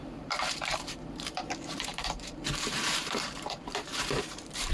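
Plastic packaging crinkling and rustling as it is handled, in an uneven run of short crackles and clicks.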